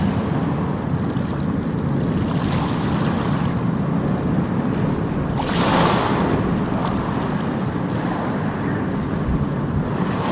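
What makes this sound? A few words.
noise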